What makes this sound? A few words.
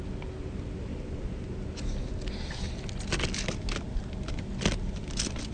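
tackle handling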